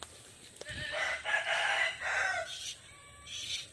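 A rooster crowing once, a single call of about a second and a half, followed near the end by a shorter, fainter, higher call.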